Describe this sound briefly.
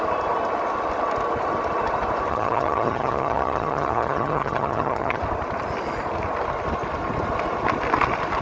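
E-bike riding on coarse asphalt under pedal assist.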